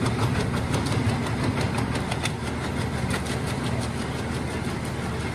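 Tractor-mounted wood chipper running under load as leafy branches are fed through, the engine and rotor noise thick with a dense crackle of chipping wood; it starts abruptly about a third of half a second in.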